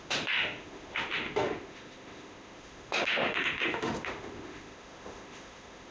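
Nine-ball break shot: the cue strikes the cue ball with a sharp crack and it smashes into the rack. A few ball-on-ball and cushion clicks follow, then a dense flurry of clacks about three seconds in as the spread balls collide and run into the rails.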